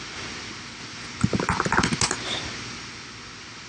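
Typing on a computer keyboard: a quick run of about a dozen key clicks lasting just under a second, starting about one and a half seconds in and ending with one sharper keystroke.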